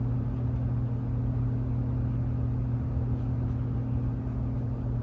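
Steady low electrical hum of the room, with a soft low thump at the very start and a few faint ticks of a trading card being handled and turned over.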